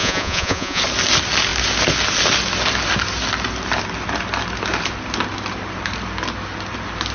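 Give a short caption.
Gift wrapping paper crinkling as a present is unwrapped.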